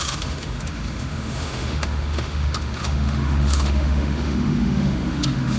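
A person chewing a mouthful of food close to the microphone, with faint crunching clicks. A low hum swells up in the middle and fades again.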